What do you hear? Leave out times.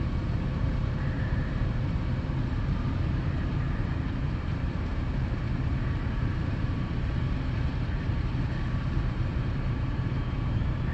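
Fire truck engine running steadily, a constant low hum and rumble.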